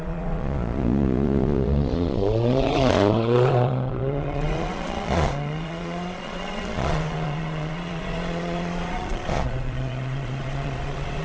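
Mercedes CLA 45 AMG's turbocharged four-cylinder engine through an Armytrix aftermarket exhaust, driven hard through the gears: the note climbs and drops several times with the shifts, and a few sharp cracks from the exhaust come at the shifts.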